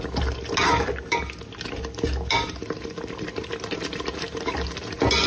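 Metal slotted spoon stirring and scraping thick onion-and-spice masala in a metal pot as it is sautéed, in irregular strokes, the loudest scrapes about half a second in and again near the end.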